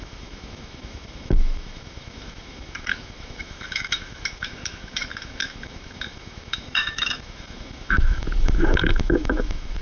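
Handling noises around a nitro RC car being fuelled: a single sharp knock about one and a half seconds in, then faint light clinks. Near the end come louder knocks and rubbing as the fuel funnel is pulled out of the car's tank. The engine is not running.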